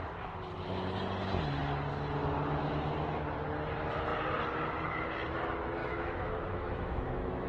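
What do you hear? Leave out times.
Road cars' engines running as they drive through a race-track corner, several engine notes layered over tyre and road noise.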